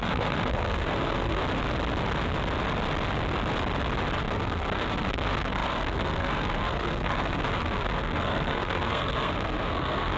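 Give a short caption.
Loud, steady engine and wind noise while riding a motorcycle uphill, heard through a camera microphone close to the vehicle.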